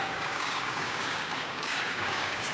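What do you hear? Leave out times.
Ice hockey in play: skates scraping across the ice, with sharp clacks of sticks and puck scattered through a steady hiss.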